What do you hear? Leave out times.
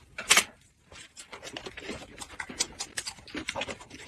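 Close-miked eating sounds of people chewing and crunching thin pancake wraps filled with raw vegetables. Wet mouth clicks and crunches come in quick succession.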